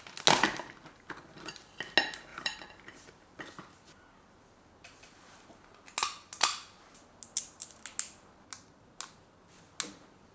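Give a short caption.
Crab shells being cracked and broken apart by hand: irregular sharp cracks and clicks.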